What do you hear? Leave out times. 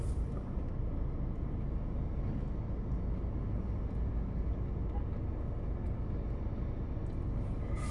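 Steady low rumble of vehicle noise.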